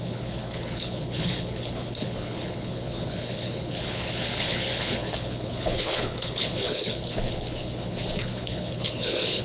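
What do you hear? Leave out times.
A person slurping Korean spicy noodles off chopsticks.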